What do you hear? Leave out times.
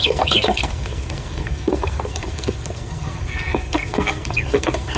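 Ducklings peeping: many short, high chirps coming in little clusters, with a few sharp knocks among them.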